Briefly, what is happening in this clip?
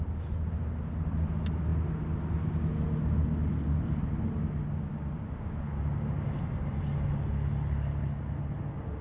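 A steady low motor hum, rising and falling slightly in strength.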